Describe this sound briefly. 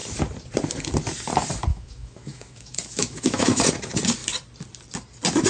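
Cardboard shipping box and boxed products being handled and rummaged through: irregular rustling, crinkling and light knocks of cardboard and packaging.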